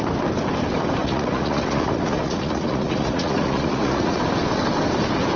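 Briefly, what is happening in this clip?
Steady rain: an even hiss with scattered individual drops ticking.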